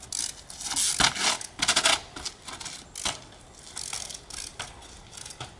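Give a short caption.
Trials bicycle being hopped up a pile of quarry rock.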